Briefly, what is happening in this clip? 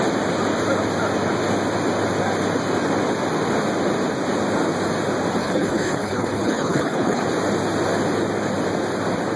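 Steady rushing of a boat underway on the river, water and wind noise with a low, even engine hum beneath it.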